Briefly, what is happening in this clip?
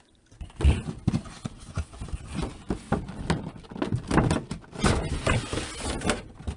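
Cardboard box and plastic blister tray being handled as the action-figure packaging is opened and the tray pulled out: irregular scraping, rustling and small knocks.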